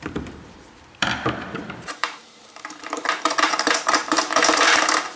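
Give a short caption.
Rusty nut and washer being worked loose and off the threaded shaft of an old hand-cranked grinder's cast-iron frame.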